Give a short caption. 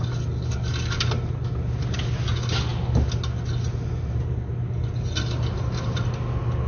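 Metal oil dipstick of a 2014 Subaru Impreza clicking and scraping against its tube as it is worked back in, hard to align, with light metallic clinks throughout over a steady low hum.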